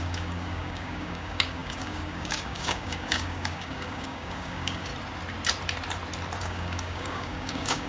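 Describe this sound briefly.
Scattered light clicks and taps of hard plastic as a wrist strap is fitted onto a plastic toy transformation device, the DX Yodon Changer, over a faint steady low hum.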